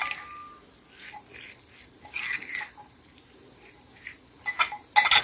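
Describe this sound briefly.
A metal spoon stirring cooked white beans and dressing in a ceramic bowl.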